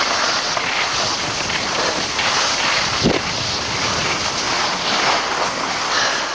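Steady rushing wind noise on a camcorder microphone carried by a skier going downhill, mixed with the hiss of skis sliding over snow, and a single knock about halfway through.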